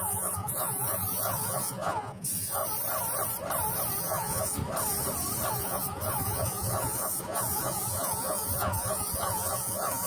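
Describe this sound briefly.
Airless paint sprayer spraying paint onto a metal roof.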